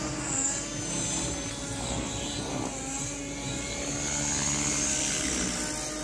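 Gaui X5 electric RC helicopter in flight: a steady whine from its motor and spinning rotor blades, the tones wavering in pitch as it manoeuvres and comes down.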